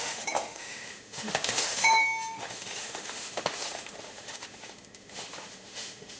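Light clinks against a glass mixing bowl, the strongest about two seconds in, ringing briefly, among softer rustling and handling of a bag of hardened icing sugar.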